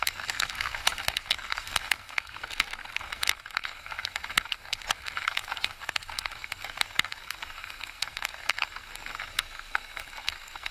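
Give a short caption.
Heavy rain hitting the camera on a moving motorcycle: a dense, steady run of sharp drop clicks over a rain hiss.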